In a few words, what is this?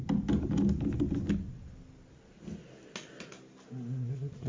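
power driver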